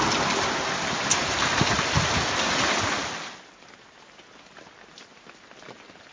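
Heavy rain pouring down, a steady hiss that cuts off suddenly about three seconds in, leaving near silence.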